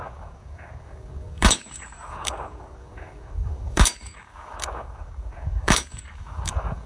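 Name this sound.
revolver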